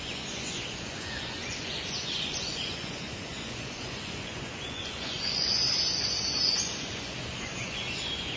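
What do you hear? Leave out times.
Birds chirping and whistling: many short calls over a steady outdoor hiss.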